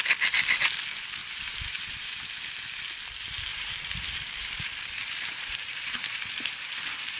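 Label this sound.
frying food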